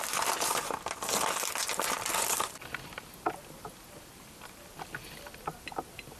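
Foil coffee bag crinkling as it is handled for about three and a half seconds, then faint scattered ticks and drips as the drip coffee maker brews into its glass carafe.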